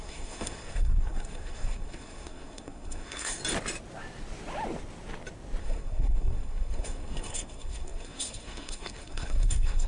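Plastic bags and food packaging being handled on sand, with crinkling rustles and light clicks, a clear burst about three seconds in and another near the end. Gusts of wind rumble on the microphone four times; the strongest comes just before the last rustle.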